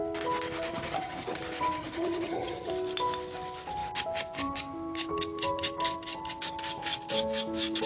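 Quick back-and-forth rubbing of an abrasive along the cut edge of a small vegetable-tanned leather piece: edge sanding before painting. Fine fast scratching at first, then distinct, louder strokes about five a second from about three and a half seconds in.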